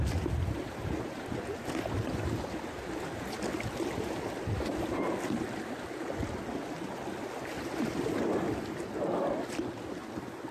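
River water rushing and gurgling over shallow riffles around an inflatable kayak, with scattered splashes and light knocks against the boat.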